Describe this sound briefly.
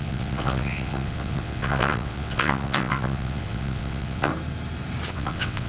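Metal clanks and clicks of a head cart's tongue and safety chain being hitched to a pickup's receiver hitch, a scatter of short knocks over a steady engine hum.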